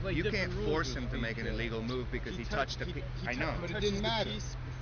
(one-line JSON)
{"title": "Washington Square, New York - Chess players in Washington Square, New York", "date": "2010-09-09 11:12:00", "description": "Chess players in Washington Square, New York. Joueurs d'échec à Washington Square.", "latitude": "40.73", "longitude": "-74.00", "altitude": "6", "timezone": "America/New_York"}